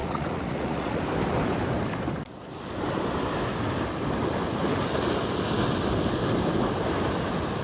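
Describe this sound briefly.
Sea waves washing and wind buffeting the microphone.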